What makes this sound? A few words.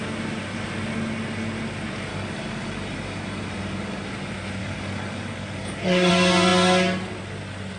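vehicle horn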